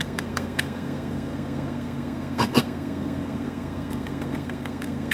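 Kisses pressed on a cat's head: short wet lip smacks, several in the first moment, a louder pair about two and a half seconds in and one more near the end, over a steady low hum.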